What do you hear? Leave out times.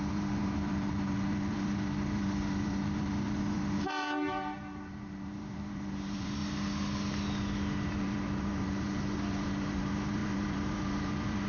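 Bluebird railcar 257 'Kestrel' running with a steady engine note as it pulls slowly away.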